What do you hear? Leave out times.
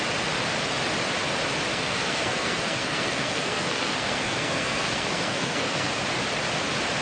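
Steady, even rushing of river water, with no duck calls heard.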